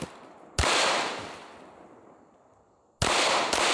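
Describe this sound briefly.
Staccato P 2011 pistol being fired.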